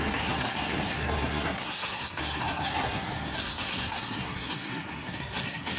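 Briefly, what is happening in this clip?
Pakistan Railways HBU-20 diesel locomotive and its coaches passing slowly, the engine running under the steady rumble of the train, with irregular clacks as the wheels cross rail joints.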